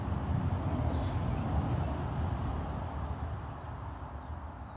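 Steady low rumbling background noise, easing off slightly toward the end.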